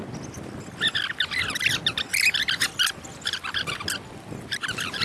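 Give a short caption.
Small birds twittering.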